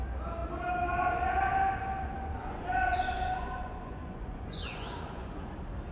Brüsseler Platz, Köln - solitude bird and weekend people
Köln, Brüsseler Platz, solitude bird singing in a tree at night, noisy weekend people. it's relatively warm, many people are on the streets on this friday night.
(tech note: sony pcm d50, audio technica AT8022)
Cologne, Germany, March 2012